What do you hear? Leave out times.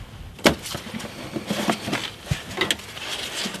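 ABS wheel speed sensor cable being pulled out of its plastic wire-loom clips in a car's front wheel well: scattered clicks and rustling handling noise.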